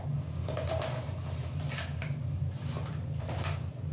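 Yellow padded mailer envelope being handled and opened, with a series of short crinkles and taps as the contents are pulled out, over a steady low hum.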